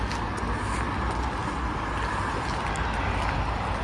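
Steady outdoor city ambience: a low, even hum of road traffic from the street below.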